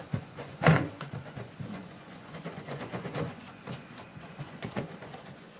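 Cloth rubbing polishing compound by hand over a plastic Porsche 911 engine cooling shroud: an uneven run of scrubbing swishes and scuffs, with one louder knock about half a second in.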